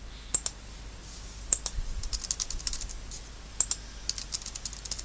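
Computer keyboard keys being typed in short quick runs with brief pauses: a password being entered.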